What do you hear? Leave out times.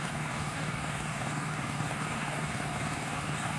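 Engine of a walk-behind paddy tractor converted into a brush-clearing mower, running steadily with a rapid, even pulsing beat while it slashes through undergrowth.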